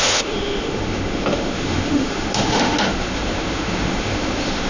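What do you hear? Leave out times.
Spice paste and oil sizzling in an aluminium pot.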